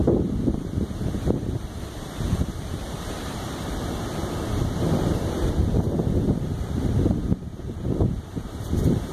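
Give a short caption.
Heavy storm rain pouring down with gusting wind buffeting the microphone, swelling and easing in surges.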